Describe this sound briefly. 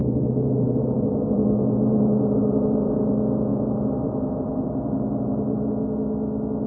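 Large hanging gongs, one a Paiste, played with soft mallets: a continuous swelling wash of many overlapping sustained tones.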